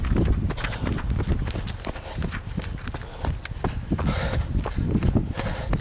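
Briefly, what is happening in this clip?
Running footsteps on a dirt trail, a regular series of footfalls over a steady low rumble from a jolting handheld camera.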